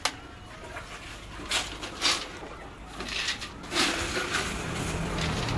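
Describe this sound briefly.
Kitchen work clattering: a few short, sharp knocks and clinks.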